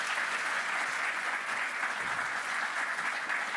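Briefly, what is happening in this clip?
Audience applauding, a steady dense sound of many hands clapping.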